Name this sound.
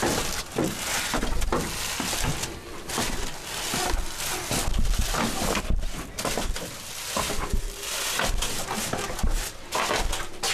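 footsteps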